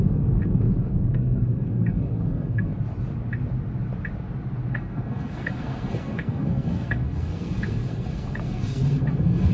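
A Tesla's turn-signal ticking, about three even ticks every two seconds, over the low road and tyre rumble in the car's cabin as it turns at an intersection.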